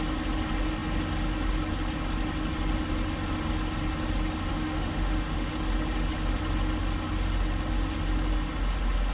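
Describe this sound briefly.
Semi truck's diesel engine idling steadily, heard from inside the cab.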